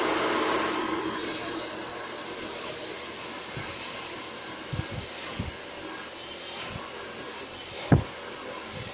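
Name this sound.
hair dryer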